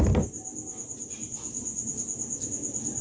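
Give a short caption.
Metal parts of a spinning fishing reel handled and set down on a wooden table: several sharp clacks and knocks.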